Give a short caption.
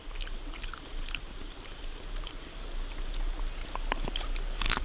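A stream running, with small crackles of roasted chicken being torn apart by hand.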